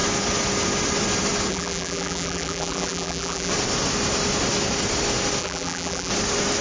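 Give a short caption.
Diaper and sanitary napkin production line running: a steady, even machine noise with a constant low hum, fainter steady tones and a strong high hiss.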